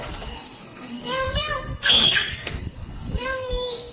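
Toddlers babbling and calling out in high voices, with one loud, sharp squeal about two seconds in.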